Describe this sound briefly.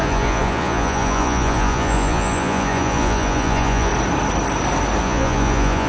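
Steady running noise of industrial machinery in a carbonization furnace plant: a constant deep rumble with an even mechanical din and a faint steady whine.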